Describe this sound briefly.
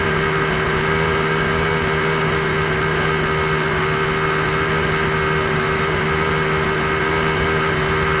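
RC model plane's motor and propeller running steadily in flight, picked up by the onboard camera with a steady whine and wind rush.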